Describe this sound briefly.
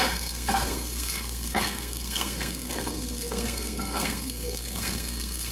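Garlic fried rice being stirred and tossed in a nonstick wok with a plastic rice paddle and a spatula: irregular scrapes and taps of the utensils against the pan over a faint steady sizzle.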